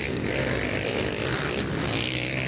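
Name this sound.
motorcycle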